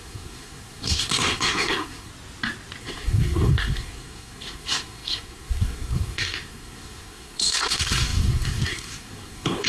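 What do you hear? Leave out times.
Small plastic LEGO pieces being handled and pressed together: scattered irregular clicks and rattles, with several dull low thumps of handling close to the microphone.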